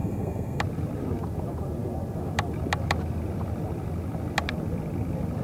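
Motorcycle engines running in a crowded car park: a steady low rumble, with about six sharp clicks scattered through it and voices in the background.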